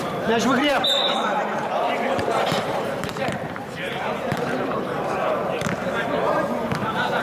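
A football being kicked on artificial turf in a large indoor hall, sharp thuds scattered through with players' calls among them and one loud shout about half a second in.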